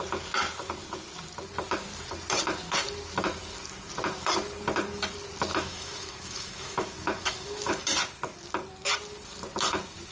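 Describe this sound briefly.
A metal spoon stirring masala into cooked instant noodles in a pan, with irregular scrapes and taps of the spoon against the pan.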